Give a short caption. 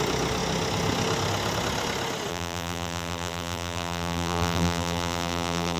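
New Holland 640 tractor's diesel engine running as it pushes soil with its front blade, its level and pitch rising and falling with the load.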